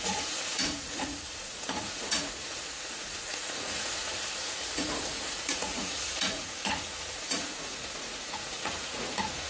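Spatula stirring flaked tuna, onion and tomato frying in a little oil in a non-stick pan: a steady light sizzle, broken by irregular sharp clicks and scrapes of the spatula against the pan.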